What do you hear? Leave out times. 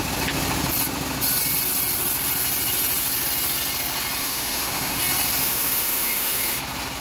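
Homemade bandsaw mill ripping a teak plank lengthwise: the blade cutting steadily through the wood over the hum of the mill's drive.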